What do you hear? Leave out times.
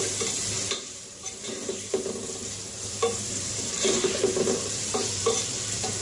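Vegetables and shrimp sizzling in hot oil in a nonstick pot, stirred with a spatula that scrapes across the pan base in repeated strokes.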